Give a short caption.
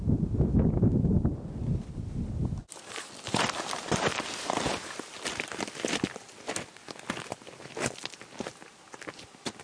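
Footsteps of hikers through tussock grass under a heavy low rumble on the microphone.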